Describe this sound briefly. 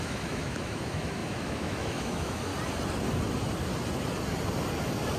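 Ocean surf washing onto a beach: a steady rushing noise that swells a little louder a couple of times as waves come in.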